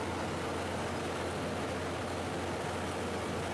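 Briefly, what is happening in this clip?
Perkins 1004-4TG four-cylinder turbocharged diesel engine of a 75 kW generator set, running steadily at governed speed with its cooling fan.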